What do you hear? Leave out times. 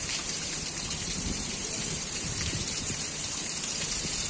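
Heavy rain pouring onto a waterlogged street and its puddles.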